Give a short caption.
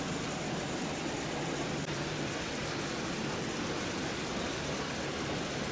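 Steady industrial machinery noise of a potato-processing line: conveyors and processing machines running, with a low hum whose pitch shifts slightly a few times.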